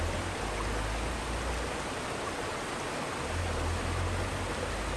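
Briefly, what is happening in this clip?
Steady rushing noise of flowing water.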